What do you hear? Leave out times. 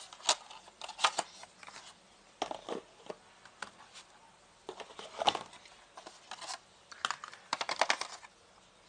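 Unpacking a smartphone retail box by hand: clicks, taps, scrapes and rustles of cardboard trays, inserts and a clear plastic phone case being lifted out and set down on a table. The handling noises come thick and fast.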